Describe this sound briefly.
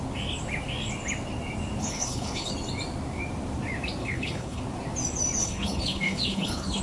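Several different small birds chirping and singing in a mixed early-morning chorus, with short calls and trills overlapping one another, over a steady low background rumble.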